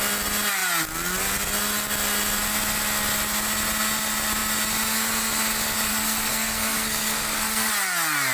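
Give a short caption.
Mitsubishi TL261 brush cutter's small two-stroke engine idling quietly with a few clicks.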